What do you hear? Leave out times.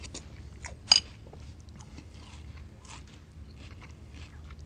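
A person chewing a mouthful of crunchy cereal: faint, scattered soft crunches.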